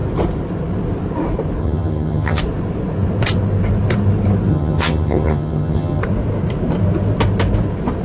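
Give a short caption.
Wooden jigsaw puzzle pieces clicking and tapping against each other and the tabletop as they are handled and fitted into place. Sparse, irregular sharp clicks.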